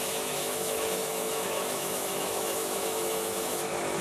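A piece of steel held on a welding magnet being flat-ground against a running grinder: a steady grinding hiss over the machine's motor hum. The grinding stops near the end, leaving the motor running.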